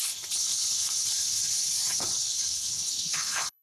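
An aerosol spray can hissing in one long, steady burst for about three seconds, which stops abruptly near the end.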